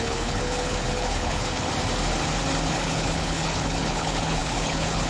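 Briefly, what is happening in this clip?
Engine of construction-site machinery running steadily.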